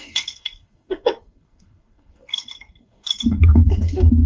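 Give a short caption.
Pumpkin seeds and pulp being pulled out of a pumpkin by hand and dropped into a ceramic bowl: irregular scraping and clinks against the bowl, with dull knocks of the pumpkin and bowl on the worktop and a few brief pauses.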